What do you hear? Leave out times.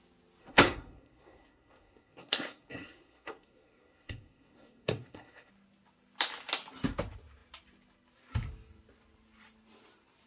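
Splitting axe striking and splitting larch rounds.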